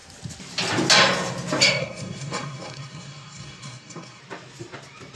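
Metal banging and rattling as a big ram is shut into a metal livestock weighing pen: a loud bang about half a second in, a ringing clang a second later, then scattered lighter knocks of hooves and metal.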